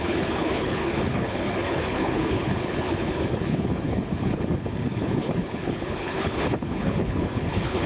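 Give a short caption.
A Class 66 diesel freight train roaring through at speed: a long rake of flat wagons loaded with concrete sleepers rumbling and clattering steadily past.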